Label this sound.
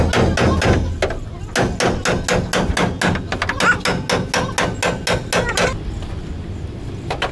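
hammer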